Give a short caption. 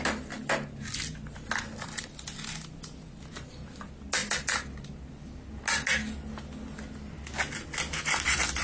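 Hard plastic toy pieces clicking and tapping as they are handled.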